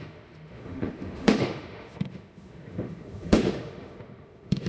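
Consumer fireworks cake from the Evolution Fireworks Fairy Tales assortment firing shots into the air, each shell bursting with a sharp bang. The two loudest bangs come about two seconds apart, with smaller pops and crackle between them.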